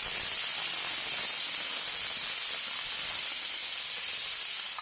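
Aluminium pressure cooker's weight valve venting steam with a steady hiss: the cooker has come up to pressure and is letting off a 'whistle'. The hiss starts and cuts off abruptly.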